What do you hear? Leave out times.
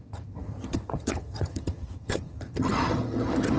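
Dry kindling sticks being split apart and snapped by gloved hands: irregular sharp cracks and splintering, with tearing and scraping of wood fibres in between.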